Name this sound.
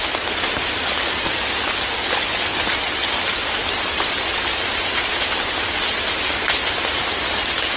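rain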